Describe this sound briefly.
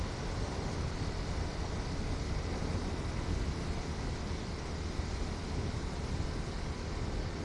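Steady wind and road rush from a moving motorcycle.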